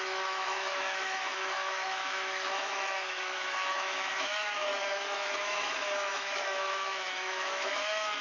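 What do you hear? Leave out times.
Electric immersion blender running on its low speed, a steady motor whine as it purées butternut squash soup in a pot.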